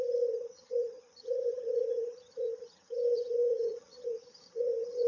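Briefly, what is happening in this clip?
Pigeon cooing.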